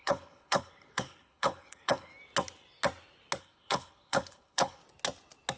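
Hatchet chopping a point onto a wooden stake: a steady series of sharp blows into the wood, about two a second.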